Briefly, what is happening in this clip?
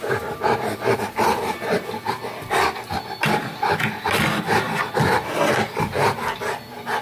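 Irregular rubbing and scuffling with scattered sharp knocks.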